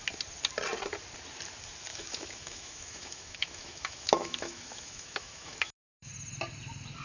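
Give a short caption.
Meatballs deep-frying in hot oil in an aluminium wok: dense, steady sizzling and crackling of the oil.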